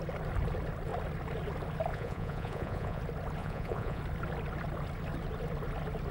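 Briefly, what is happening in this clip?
Water trickling and lapping steadily, with a low, steady rumble underneath.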